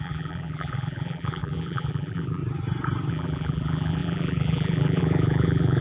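Battery-powered backpack eel electrofishing shocker buzzing with a low, rapid pulse as its probes are swept through the mud, growing louder about four and a half seconds in.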